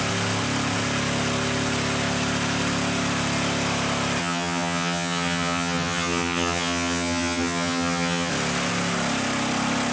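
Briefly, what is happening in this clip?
Lifted Chevrolet pickup's engine held at high revs as its mud tyres churn through a water-filled mud bog, mud and water spraying.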